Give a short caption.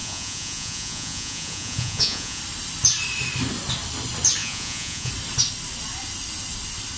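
Small-width masking tape packing machine (accordion type) running through its wrapping cycle: short sharp hisses and clicks from its pneumatic actuators, with low knocks.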